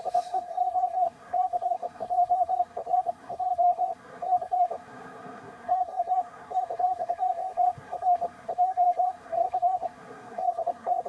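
Morse code (CW) signal received on the 160 m amateur band through a Yaesu FTDX1200 transceiver: a single tone keyed in dots and dashes over steady band hiss, with a short pause about five seconds in, stopping about a second before the end.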